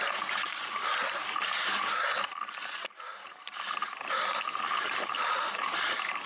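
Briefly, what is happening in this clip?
Cyclocross bike ridden fast over a dirt and leaf-covered trail, heard from a handlebar-mounted camera: tyre noise over the rough ground with the chain and bike rattling, rising and falling unevenly with the bumps.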